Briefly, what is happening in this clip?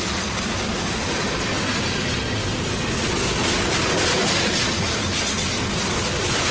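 Freight train cars rolling past close by: a steady rumble of steel wheels on rail with a rhythmic clickety-clack.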